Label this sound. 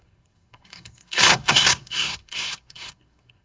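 impact wrench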